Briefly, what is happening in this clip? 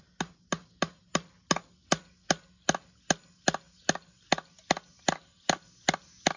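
Metal fence staples being hammered into a wooden fence post to hold barbed wire.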